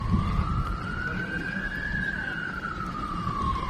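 A faint wailing siren: one tone slowly falling, rising to a peak about one and a half seconds in, then falling again, over a low rumble.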